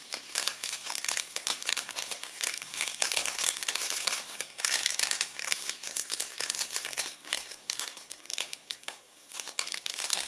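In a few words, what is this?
slime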